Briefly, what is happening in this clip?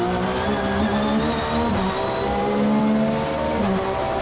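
Porsche 997 race car's flat-six engine at full throttle, heard from inside the cockpit: the pitch climbs through several quick upshifts, drops as the car brakes and downshifts.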